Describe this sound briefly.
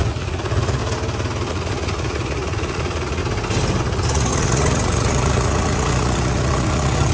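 A vehicle engine running steadily.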